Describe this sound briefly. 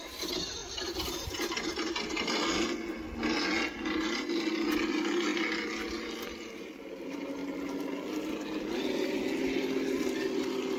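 Electric motor and drivetrain of a Traxxas TRX-4 RC crawler whining as it crawls over rock. The pitch holds steady for long stretches and shifts a couple of times with the throttle.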